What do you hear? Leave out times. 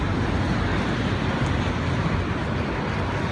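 Steady outdoor street noise: a constant rumble of road traffic.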